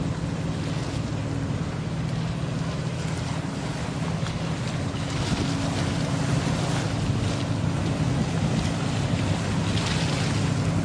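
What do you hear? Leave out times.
Police patrol boat engine running at speed with a steady low drone, over the rush of churned water and wind on the microphone.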